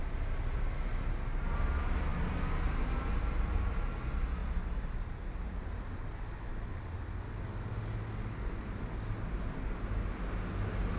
Sec., Chang'an E. Rd., Taipei - walking
walking on the Road, Traffic Sound, Motorcycle Sound, Pedestrians on the road, Binaural recordings, Zoom H4n+ Soundman OKM II
Taipei City, Taiwan, 8 February 2014, ~15:00